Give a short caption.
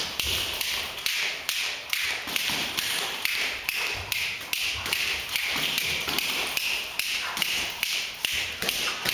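Boxing gloves and footwork during sparring.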